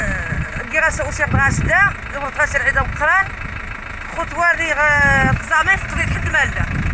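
A person's voice in short, rising-and-falling exclamations, over a low steady rumble.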